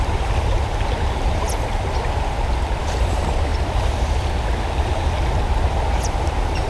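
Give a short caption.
Steady rush of shallow stream water running over a gravel riffle, with a few faint clicks.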